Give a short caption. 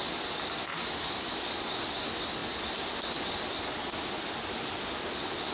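Riverside forest ambience: a steady rush of flowing water under a high, fast-pulsing insect drone, with a few sharp knocks or clicks.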